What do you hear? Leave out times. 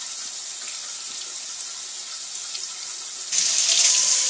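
Kitchen faucet running into a stainless steel sink, a steady rush of water over hands being rubbed together under the stream.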